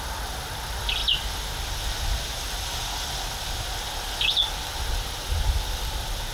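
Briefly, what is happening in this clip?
Bird chirping over a steady low rumble.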